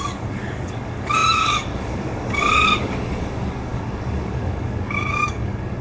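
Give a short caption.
Baby raccoon (kit) crying.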